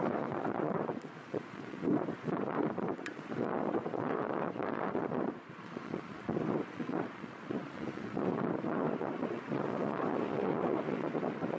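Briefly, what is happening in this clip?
Wind buffeting the microphone in irregular gusts.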